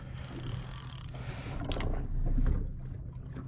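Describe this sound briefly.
Spinning reel being worked against a heavy fish that is taking line, with mechanical clicking from the reel and drag over a steady low hum.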